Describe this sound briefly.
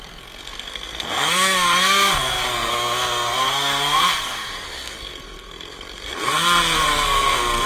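Echo CS-271T top-handle two-stroke chainsaw cutting maple limbs.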